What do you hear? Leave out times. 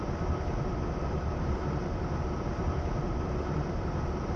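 Steady in-flight cockpit noise of an Airbus A320 on final approach: a constant low rumble of airflow and engines, with a faint steady whine running under it.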